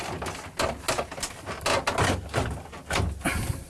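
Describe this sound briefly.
Plastic knocks, clicks and scraping as a refrigerator water filter housing assembly is slid along its tab and pushed into place against the fridge's plastic interior, a few sharp knocks among softer handling noise.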